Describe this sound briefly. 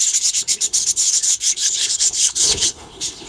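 A flock of budgerigars chattering and warbling: a dense, unbroken stream of rapid high chirps from many birds at once.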